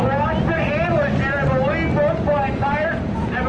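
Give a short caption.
A field of hobby stock race cars running laps on a dirt oval, several engines overlapping, their pitches rising and falling as the drivers get on and off the throttle through the turns.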